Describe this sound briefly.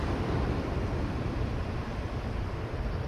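Low, steady rumble of a large ro-ro ferry's diesel engines as the ship approaches under way.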